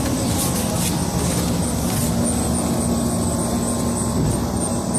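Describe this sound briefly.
Footsteps of a person walking down wooden steps and along a path.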